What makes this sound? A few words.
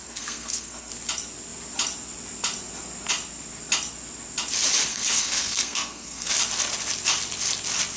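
cat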